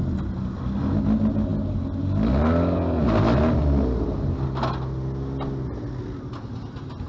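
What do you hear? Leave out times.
Rally car engine idling steadily.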